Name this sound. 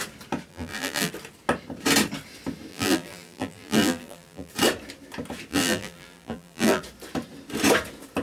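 wood gouge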